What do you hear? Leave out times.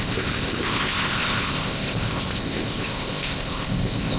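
Steady, high-pitched insect chorus of crickets or cicadas, with faint scattered clicks and rustles.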